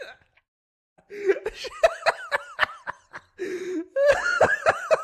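A man laughing hard in quick, high-pitched bursts, starting about one and a half seconds in, breaking off briefly near the four-second mark and then carrying on.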